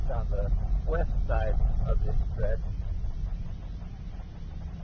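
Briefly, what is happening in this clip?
Steady deep road and engine rumble inside a moving car's cabin.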